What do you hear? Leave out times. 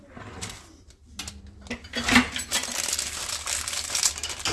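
Plastic sleeve of a rolled refrigerated pie crust crinkling as it is handled. A few soft rustles and taps come first.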